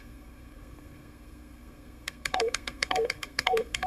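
Baofeng BF-18H handheld radio's keypad beeps as a key is pressed over and over to scroll through the memory channel list: a fast run of short two-note beeps stepping down in pitch, about two a second, starting about two seconds in. Before that, only a single faint click.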